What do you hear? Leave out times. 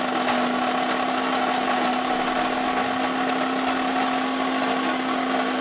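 Electric kitchen mixer grinder running, its steel jar grinding thick peanut paste.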